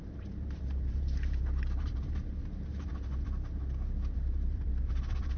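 Car engine idling, a steady low rumble heard from inside the cabin, with scattered light clicks and rustles of handling.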